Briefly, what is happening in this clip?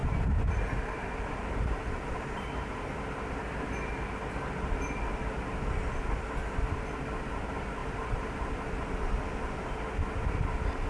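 Steady background noise with a faint constant hum and irregular low rumbling swells.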